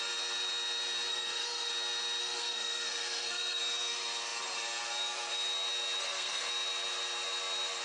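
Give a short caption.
Airfix working jet engine model kit's small electric motor running flat out on 9 volts, spinning the fan and turbine stages with a steady whir made of several tones.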